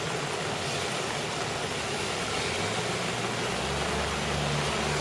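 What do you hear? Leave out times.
Cars driving slowly through deep floodwater: a steady rush and splash of water.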